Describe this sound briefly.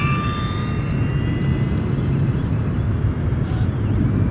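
Small electric RC plane, an E-flite UMX Turbo Timber Evolution, in flight: the high whine of its brushless motor and propeller. The whine wavers and slides in pitch as the throttle changes during a low pass, settles.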